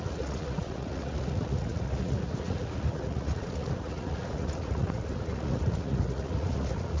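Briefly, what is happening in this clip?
Wind rushing over the microphone of a recumbent bicycle riding fast on asphalt at about 35–50 km/h: a steady low roar that swells and eases.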